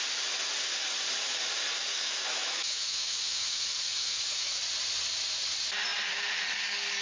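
Plasma cutter cutting steel pipe: a steady, loud hiss of the air jet and arc, changing in tone about two and a half and five and a half seconds in and falling away near the end.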